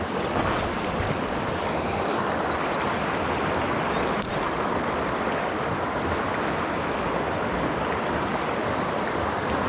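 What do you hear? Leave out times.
Shallow river water running steadily over a stony bed, a continuous rushing babble, with a few brief knocks and clicks.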